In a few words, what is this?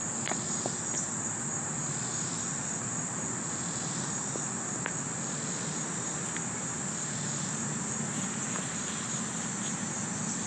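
insects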